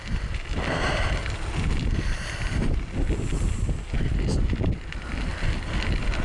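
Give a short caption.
Bicycle rolling along a trail path, with tyre noise over the surface and wind rushing on the microphone, surging and easing throughout.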